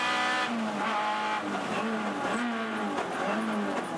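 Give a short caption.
Renault Clio Sport's four-cylinder engine at full race effort, heard from inside the cabin: it revs up hard again and again, each climb cut by a short break at the gear change, with the revs falling and blipping through downshifts into the bends.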